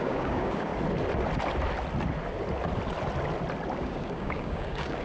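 Fast shallow river water rushing and splashing around a kayak's hull as it runs a riffle, with many small sharp splashes and drips; the rush slowly gets quieter.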